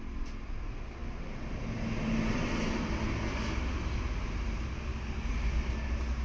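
Diesel forklift engine running under load while carrying timber, swelling about two seconds in.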